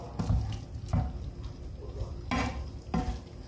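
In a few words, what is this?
spatula stirring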